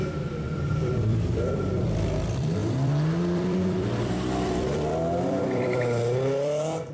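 Sports-car engines revving as the cars pull away slowly one after another, the engine note rising and falling in pitch and climbing steadily through the middle. The sound drops off suddenly near the end, leaving a quieter low engine hum.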